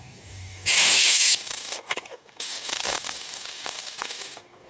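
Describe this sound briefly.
Compressed-air blow gun hissing in three blasts, the first short and loudest, blowing dust out of a chainsaw's air filter; light clicks and taps of handling follow.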